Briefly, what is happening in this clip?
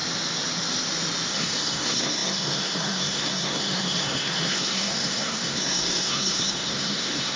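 Airbrush make-up gun spraying.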